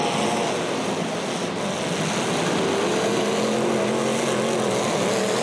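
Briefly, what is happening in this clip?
Several demolition derby cars' engines revving hard, loud and continuous, their pitch rising and falling again and again.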